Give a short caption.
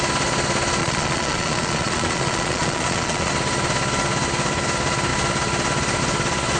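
Steady helicopter engine and rotor noise: an even rushing sound with several constant whining tones over it, unchanging throughout.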